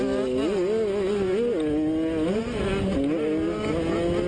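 Kawasaki KX85 two-stroke single-cylinder engine revving hard under race throttle. Its pitch climbs and drops in steps several times as the rider accelerates, shifts and rolls off, over a rough low rush of noise.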